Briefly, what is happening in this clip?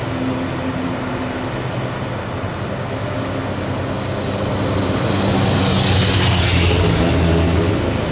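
Steady outdoor traffic rumble.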